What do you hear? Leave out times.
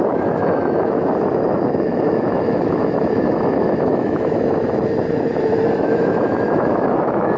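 Metro Board electric skateboard's motor whining at two steady pitches over the steady roar of its wheels rolling on asphalt, carrying a rider uphill.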